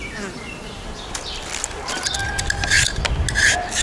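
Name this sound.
bee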